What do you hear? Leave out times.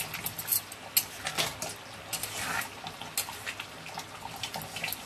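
A metal spoon stirring thick curry gravy in a metal kadai: irregular clicks and scrapes of the spoon against the pan, mixed with the wet sounds of the gravy simmering on the flame.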